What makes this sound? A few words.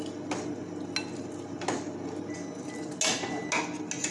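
dishes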